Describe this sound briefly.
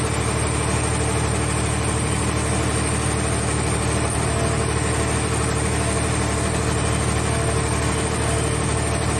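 Hydraulic power unit of a scrap car shell baler running with a steady drone as its grab crane handles a car shell.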